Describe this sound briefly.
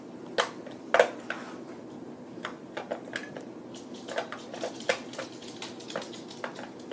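Irregular small clicks and light knocks of AA batteries and hard plastic being handled and pressed into a Nerf Stryfe blaster's battery compartment.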